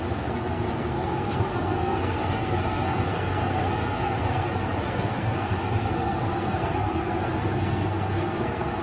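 Steady mechanical hum and whir of a running fan or motor, unchanging throughout, with a few faint clicks.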